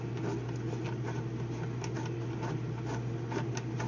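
Fingers turning and working loose a small metal panel-mount knob, giving irregular scratchy rubbing clicks. A steady low hum runs underneath.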